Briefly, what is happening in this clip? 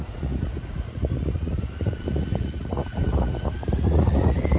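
Jet airliner's engines spooling up, typical of power being set for takeoff.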